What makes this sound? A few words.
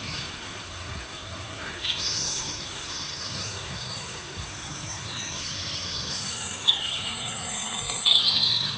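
songbird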